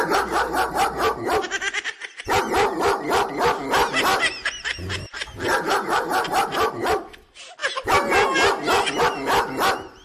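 Recorded dog barking played through a Bluetooth speaker: rapid, dense barks in about four bursts of two seconds or so each, breaking off near the end.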